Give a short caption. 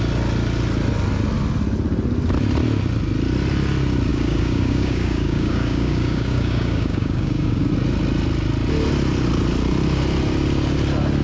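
Yamaha Raptor 700R ATV's single-cylinder four-stroke engine running under way on the trail.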